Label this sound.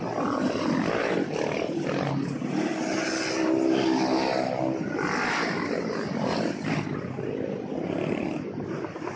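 motorcycle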